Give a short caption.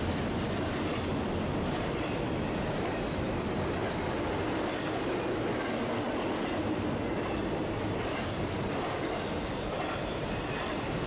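Double-stack intermodal freight cars rolling past on a curve: a steady, loud rumble of steel wheels on rail, with a faint high wheel squeal from the curve.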